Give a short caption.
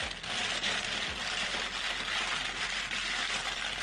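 Parchment paper crinkling and rustling steadily as it is folded and tucked under to close a cooking packet.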